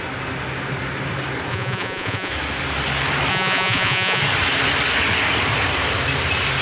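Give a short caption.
HO scale model train running past on the track, its wheels and motor making a rushing hiss over a low hum.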